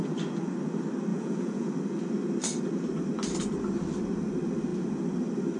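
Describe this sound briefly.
Steady, even roar of a running forge, with a few light metal clinks now and then.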